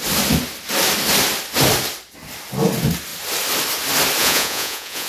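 Packaging being handled and rustled while the resin printer's cover is unpacked: several bursts of rustling with a few soft knocks between them.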